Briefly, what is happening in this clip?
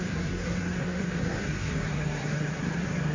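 Wood crusher and its conveyors running: a loud, steady machine noise with a constant low hum.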